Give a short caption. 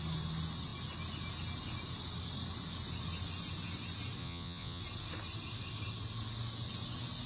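Steady, high-pitched drone of a chorus of insects, unbroken and even in level.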